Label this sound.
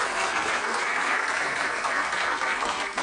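applause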